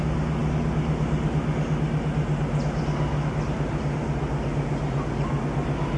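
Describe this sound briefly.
TEP60 passenger diesel locomotive's two-stroke V16 diesel engine working under power as it hauls its train, a steady low drone with a slight pulsing beat.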